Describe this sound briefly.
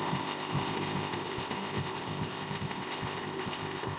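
Handheld gas torch flame burning steadily against a coin on a metal plate: a continuous rushing hiss with a fast, fluttering low rumble.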